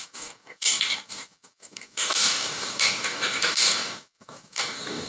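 Plastic card sleeves being handled: irregular crinkles and sharp clicks of thin plastic, with short pauses between them.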